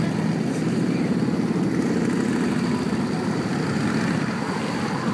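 A column of cruiser and touring motorcycles passing close by one after another, their engines running in a loud, steady, continuous drone.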